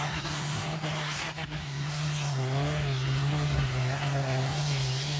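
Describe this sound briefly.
International Harvester DT-358 six-cylinder diesel with a Holset HX60 turbo, running flat out under full load as the pulling tractor drags the sled.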